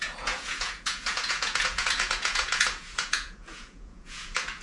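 Cordless hair trimmer with a nearly flat battery working through hair, a fast, irregular crackle of clicks.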